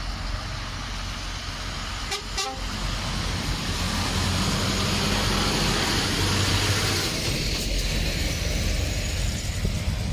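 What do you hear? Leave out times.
Lorry diesel engines running as heavy trucks drive past, their low engine note rising and falling, with a broad rush of tyre and air noise over it.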